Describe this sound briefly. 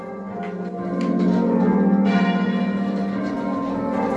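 A ring of church bells rung full-circle on ropes, fully muffled so the strikes sound dull, with the tenor left open at backstroke so it rings out clearly every other pull. This is the half-open muffled ringing used for mourning.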